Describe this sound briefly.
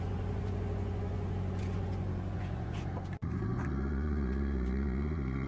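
Nissan 240SX engine idling through its exhaust, blipped up in revs a couple of times.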